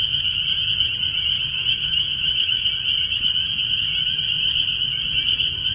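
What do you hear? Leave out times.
A dense breeding chorus of spring peepers, with other tree frogs mixed in. Countless high peeps blend into one steady, shrill ring.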